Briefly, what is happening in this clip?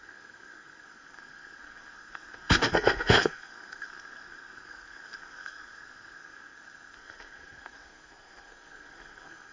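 A hooked trout thrashing at the surface.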